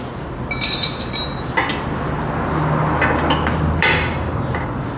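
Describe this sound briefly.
Metal tools clicking, knocking and clinking against an air compressor's fittings as they are worked with a wrench.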